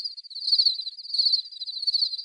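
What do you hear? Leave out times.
Crickets chirping.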